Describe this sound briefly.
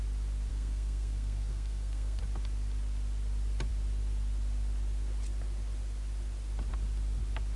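Steady electrical mains hum with hiss on an open microphone.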